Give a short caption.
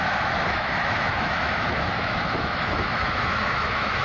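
Harrier T12 jump jet's Rolls-Royce Pegasus engine holding the aircraft in a hover during a vertical landing. It makes a loud, steady jet rush with a wavering whine in it.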